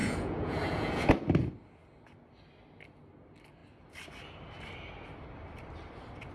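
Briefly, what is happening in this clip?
A man breathing hard while working out with dumbbells.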